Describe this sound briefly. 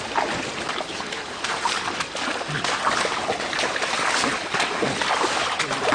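Elephants' feet splashing and sloshing through shallow water as they walk, a run of uneven splashes with each step.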